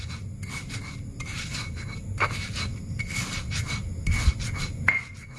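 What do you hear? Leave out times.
Stone pestle grinding dry biscuit crumbs in a stone mortar (a cobek and ulekan): repeated gritty rubbing and scraping strokes, with a few sharp clicks of stone knocking on stone.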